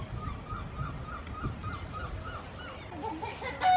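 Birds calling: a run of short, evenly repeated chirps about three a second, then, about three seconds in, a louder string of quick honking calls.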